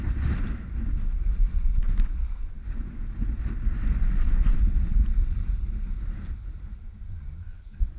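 Wind buffeting a GoPro's microphone as a skier runs downhill, a low rumble with the faint hiss of skis on snow; it eases off near the end as the skier slows.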